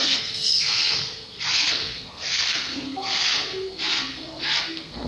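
Brisk hand strokes of a painting tool rubbing across a wall as a texture paint finish is worked on, a rhythmic swish about every three quarters of a second.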